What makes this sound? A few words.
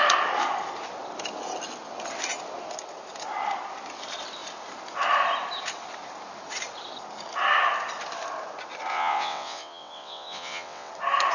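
animal bark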